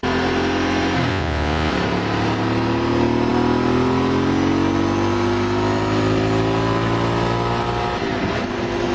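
Motorcycle engine under way, heard from on the bike: after a gear change about a second in, the revs climb slowly and steadily, then drop again with another shift near the end. A steady rush of wind runs underneath.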